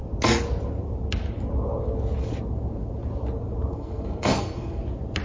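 Two compound bows shot one after the other, about four seconds apart: each a sharp snap of the string and limbs at release, followed by a fainter tap less than a second later.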